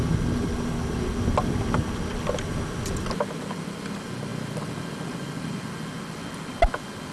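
Low rumbling background noise that drops away about three and a half seconds in, with a few scattered sharp clicks and one louder knock near the end.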